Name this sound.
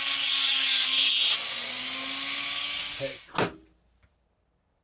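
file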